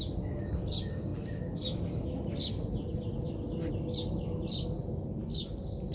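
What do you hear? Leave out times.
Small birds chirping.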